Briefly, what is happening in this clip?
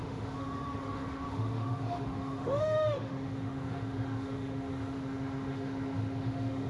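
Boomerang roller coaster machinery humming steadily, with voices in the background.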